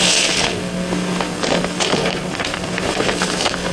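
Steady electrical hum from the recording under a short hiss at the start and a scattered few light clicks and rustles of paper as book pages are handled.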